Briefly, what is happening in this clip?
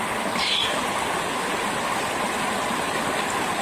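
Steady rush of flowing stream water.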